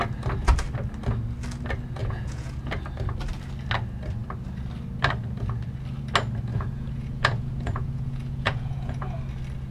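Hydraulic floor jack being pumped by its handle to lift a truck: a sharp click with each stroke, irregular at first, then about one a second, over a steady low hum.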